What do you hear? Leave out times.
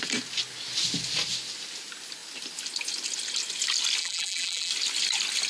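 Engine coolant poured from a plastic jug through a plastic funnel into the expansion tank, trickling and splashing, to refill the cooling system.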